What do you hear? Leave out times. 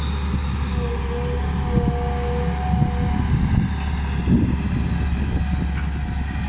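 Hitachi EX120 hydraulic excavator's diesel engine running steadily under load as it digs and loads soil into a dump truck, with scattered knocks and clunks from the bucket working.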